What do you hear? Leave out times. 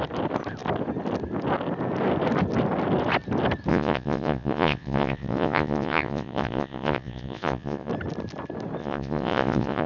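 Wind buffeting the microphone of a camera carried aloft on a kite: a loud, continuous rush broken by fast, irregular rattling knocks as the rig shakes. A faint high whistle comes and goes.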